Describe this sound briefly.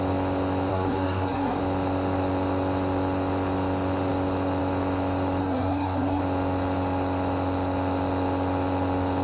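Motorcycle engine running at cruising speed, with a steady engine note.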